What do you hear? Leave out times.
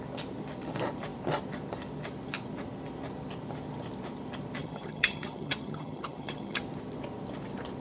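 Close-miked chewing of hand-fed mouthfuls of rice and pecel (vegetables in peanut sauce), with scattered short wet clicks and small crunches. A faint steady hum runs underneath.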